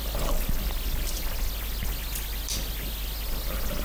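A few faint, scattered computer keyboard key clicks as a short terminal command is typed and entered, over low background hiss.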